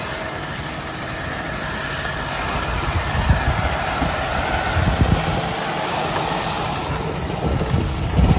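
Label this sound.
fire hose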